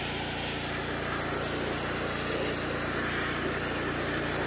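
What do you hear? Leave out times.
Gas-engine pressure washer running, its water jet hissing as it sprays a truck grille.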